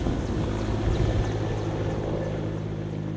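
Mi-8-type military transport helicopter departing low overhead: a steady rotor and turbine hum that slowly fades as it flies away.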